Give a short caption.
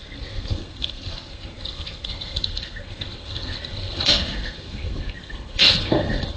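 Burning firewood under a pan crackling.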